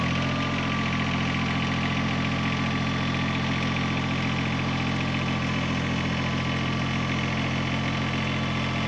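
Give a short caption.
An engine running steadily at idle.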